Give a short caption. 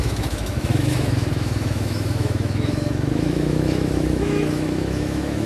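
Steady low rumble of a motor vehicle engine running close by on the street.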